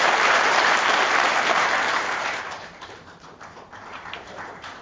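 Audience applauding, then dying away about three seconds in.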